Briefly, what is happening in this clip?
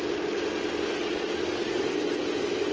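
1/16 scale radio-controlled model tanks driving: a steady engine-like drone with the whine of their electric drive gearboxes and the running of their tracks on pavement.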